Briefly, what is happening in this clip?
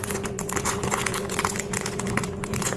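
A crinkly plastic blind-bag packet being crumpled and pulled open by hand, giving an irregular run of small crackles throughout.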